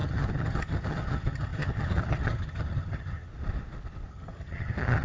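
Wind buffeting the camera's microphone, a low, uneven rumble, with a few faint clicks.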